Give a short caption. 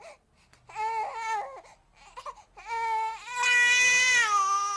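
Two-month-old infant crying in a string of short, repeated wails.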